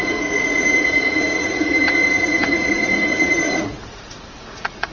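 Small flatbed printer's tray-feed motor drawing the print tray into the machine: a steady motor whine with a high tone that runs for about four seconds and then stops abruptly, followed by a few faint clicks.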